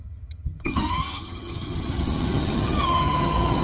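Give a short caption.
Near quiet with a few soft ticks.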